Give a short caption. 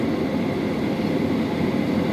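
Steady rumble of a Boeing 737-800 heard from inside the cabin, growing gradually louder.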